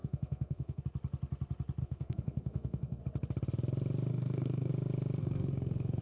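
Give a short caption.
Yamaha SR400's single-cylinder four-stroke engine through a Goods tapered cone slip-on muffler.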